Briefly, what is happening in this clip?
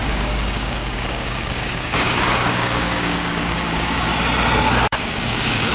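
Road traffic passing on a wet highway: tyres hissing on the rain-soaked road, with engine hum from passing buses, cars and a motorcycle.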